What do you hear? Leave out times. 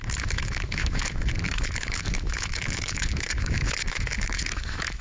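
Handling noise from a micro camera strapped to a search dog's harness while the dog moves: constant rubbing, scraping and knocking of the harness straps and fur against the microphone over a low rumble.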